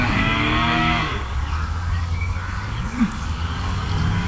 Sledmere - Playing bowls with a cow chorus ...
Playing bowls with a cow chorus ... bowls rink is in a field with a large herd of cattle ... open lavalier mics clipped to sandwich box ... bird calls ... jackdaw ... house martins ... pied wagtail ... traffic noise ...